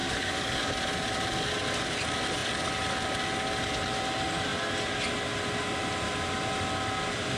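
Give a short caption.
Concrete boom pump truck running under load.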